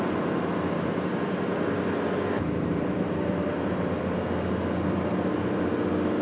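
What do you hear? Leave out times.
Steady engine and road noise inside a moving vehicle.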